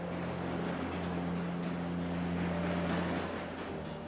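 Elevated train passing: a steady rushing noise with a low, sustained hum.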